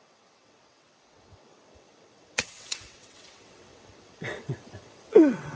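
A single shot from an FX Impact M3 PCP air rifle fitted with the FX harmonic barrel tuning shroud: one sharp crack about two and a half seconds in, then a fainter click. A short sound falling in pitch near the end.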